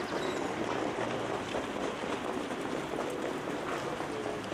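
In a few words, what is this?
horse hooves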